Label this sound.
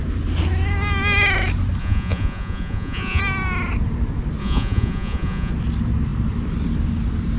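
cat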